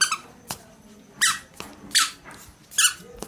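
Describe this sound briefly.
A series of short, sharp squeaks, about a dozen at irregular intervals.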